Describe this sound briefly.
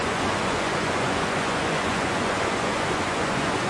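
A steady, even rushing noise with no separate knocks or tones, holding a constant level throughout.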